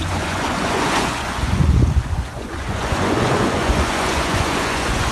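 Small sea waves washing in over sand at the shoreline, with wind buffeting the microphone.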